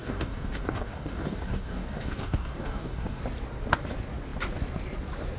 stairs, Ginkakuji gardens - people and their breath(lessness)
gardens sonority, from above
Kyōto-shi, Kyōto-fu, Japan, 2 November 2014, 15:02